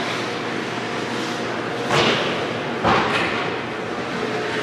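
Two sharp knocks about a second apart, ringing out in the rink: a hockey puck cracking off sticks and the boards, over a steady background hum.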